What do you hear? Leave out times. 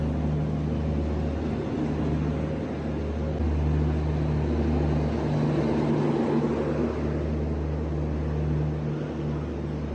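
A long Indian Railways passenger train's coaches running past along the platform.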